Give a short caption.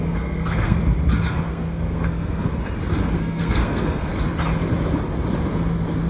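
Freight cars, a lumber-loaded centerbeam flat car and tank cars, rolling slowly backward along yard track.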